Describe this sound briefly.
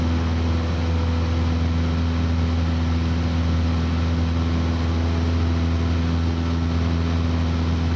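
Aircraft cabin noise: a steady, unchanging engine drone with a deep hum and several steady tones above it.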